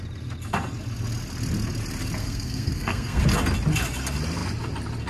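Truck engine running steadily while a truck's box body is dragged off its chassis, with metal clanks and knocks, the loudest about three seconds in.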